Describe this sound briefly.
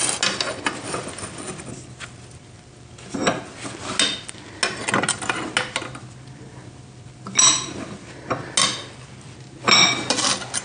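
Scattered metal-on-metal clinks and knocks as a steel ladle handle is bent around bending dogs clamped in a bench vise.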